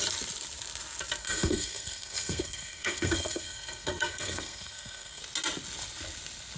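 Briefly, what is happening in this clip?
Kitchen tongs clacking against the metal crisping basket of a Ninja Foodi air fryer as hot chicken wings are turned, in irregular sharp clicks over a faint steady sizzle from the wings.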